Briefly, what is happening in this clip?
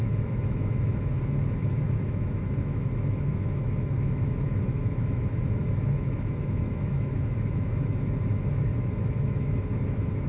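Claas Axion 850 tractor's diesel engine running at a steady speed, heard from inside the cab, with a faint steady high whine over it.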